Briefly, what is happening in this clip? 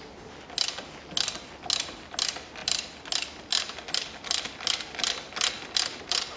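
A ratchet wrench with a 27 mm socket clicks in repeated short bursts, one for each return stroke, as it unscrews the oil filter housing cap.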